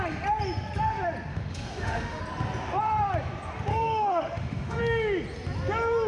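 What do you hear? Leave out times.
Basketball shoes squeaking on a hardwood gym floor: many short rising-and-falling squeaks in quick succession, thickest in the first two thirds. Under them are the thuds of a dribbled basketball and running footsteps.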